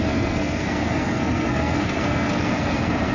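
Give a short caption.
Heavy diesel concrete-paving machinery running steadily: a Gomaco slip form paver extruding a concrete bunk with a ready-mix concrete truck alongside. The result is a constant engine drone with a couple of unchanging hum tones.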